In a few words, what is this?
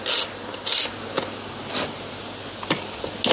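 ratchet wrench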